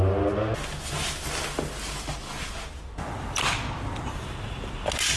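Sharp clicks of a Micro Merlin electric scooter's folding mechanism as it is unfolded and locked upright: one loud click a little past halfway, then a quick cluster of clicks near the end.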